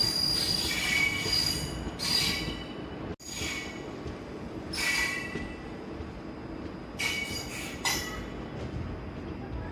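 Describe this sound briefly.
Passenger train running on the rails with a steady rumble.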